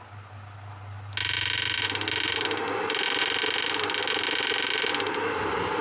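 Susan 1030 SMP fish-shocker inverter firing into a 200-watt lamp load, giving a loud, rapidly pulsing buzz. The buzz comes in two bursts, starting about a second in and again about three seconds in, and cuts off about five seconds in. A softer steady hum carries on after it.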